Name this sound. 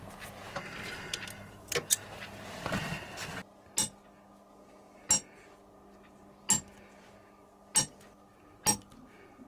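sewing machine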